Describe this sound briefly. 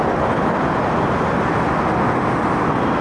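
Suburban electric multiple-unit train running away along the track.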